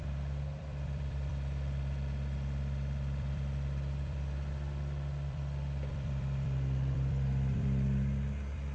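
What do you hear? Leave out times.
Diesel engine of a 2010 Takeuchi TB175C midi excavator running steadily while the machine slews its upper structure and moves its boom.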